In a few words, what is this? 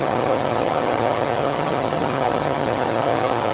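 background noise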